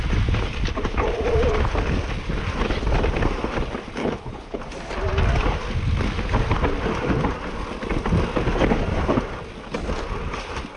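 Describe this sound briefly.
Mountain bike riding a forest trail, with wind buffeting the camera microphone and tyres and frame rattling and knocking over the rough ground.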